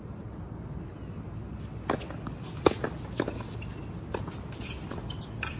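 Tennis rally: a tennis ball struck by rackets and bouncing on a hard court, a string of sharp pops starting about two seconds in, the loudest about three seconds in, over a steady low background hum.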